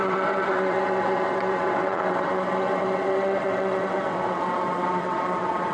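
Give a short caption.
Ideafly MARS 350 quadcopter's motors and propellers buzzing as it flies circles on its own in circle mode.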